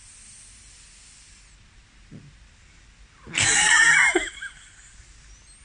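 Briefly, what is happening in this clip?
A sleeping Pekingese, a flat-faced breed, making wheezy, high-pitched breathing noises.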